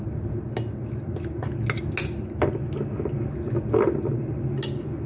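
A spoon stirring sliced beef in a wet marinade in a ceramic bowl: repeated clicks and clinks of the spoon against the bowl, with soft squelching of the meat.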